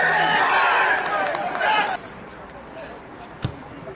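Several people shouting at once on a rugby pitch, cut off abruptly about two seconds in; then quieter open-air background with a single thud near the end.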